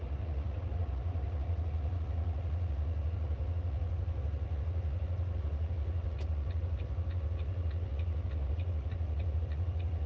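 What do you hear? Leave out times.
Steady low engine and road rumble inside the cab of a large truck cruising on a highway.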